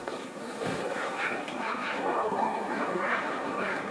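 Overlapping voices of several people talking at a gathering, including high-pitched voices.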